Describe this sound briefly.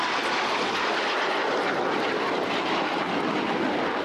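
Jet noise from a Blue Angels F/A-18 Hornet's twin turbofan engines as it flies overhead.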